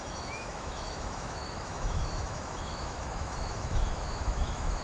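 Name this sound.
cricket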